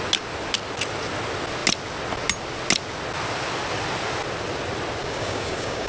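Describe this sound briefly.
Mountain stream rushing steadily over rocks.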